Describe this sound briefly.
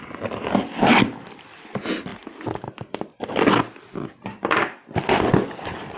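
Packing tape being slit and ripped off a cardboard parcel and its flaps pulled open: a series of short tearing and scraping strokes of tape and cardboard.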